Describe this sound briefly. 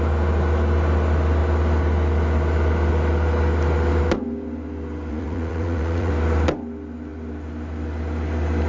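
JCB Vibromax road roller's diesel engine running with a steady low drone.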